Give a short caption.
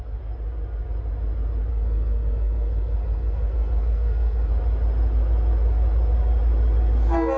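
V/Line N class diesel locomotive drawing nearer with a low rumble that grows steadily louder.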